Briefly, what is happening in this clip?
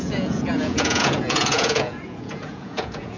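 Chatter of riders in a roller coaster loading station as they board.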